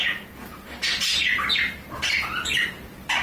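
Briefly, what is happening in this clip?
Pet budgerigar warbling.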